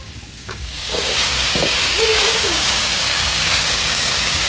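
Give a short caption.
Kroeung paste and snake meat frying in a hot wok.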